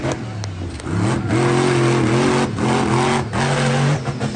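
Monster truck engine revving hard, its note rising and dipping as the throttle is worked, with a few brief lifts off the throttle.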